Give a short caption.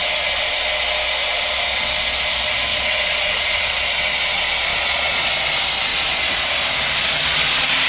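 Rapido N scale Turbo Train's LokSound sound decoder playing a steady turbine whine and hiss as the model runs at full throttle.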